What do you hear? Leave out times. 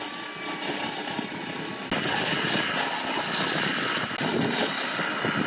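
Power tool cutting wood.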